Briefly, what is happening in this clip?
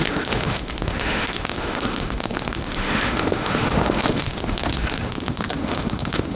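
Wood campfire crackling and popping densely.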